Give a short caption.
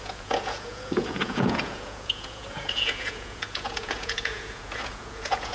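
Irregular clicks and light knocks of ignition coils and parts being handled and pushed back into place on an engine, a few of them sharper than the rest.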